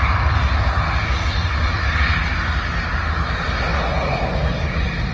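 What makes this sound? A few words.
aircraft engine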